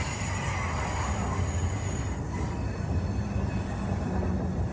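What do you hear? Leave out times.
Union Pacific freight train's covered hoppers and loaded lumber flatcars rolling past close by: a steady, continuous rumble of steel wheels on the rails.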